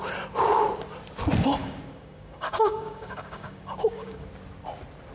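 A man panting hard from exertion, with loud breathy puffs for about two seconds, then a few short, quieter vocal noises.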